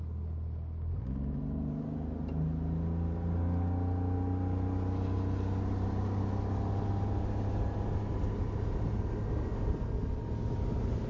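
Outboard motor on a Bass Tracker Pro 170 bass boat, running low, then throttled up about a second in, its pitch rising and settling into a steady run as the boat gets under way.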